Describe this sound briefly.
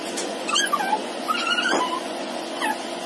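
Puppy whining: three short, high cries that slide up and down in pitch.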